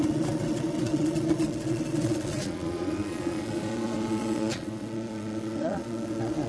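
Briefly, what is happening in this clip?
Electric juicer motor running steadily while produce is ground, with bursts of crunching clicks.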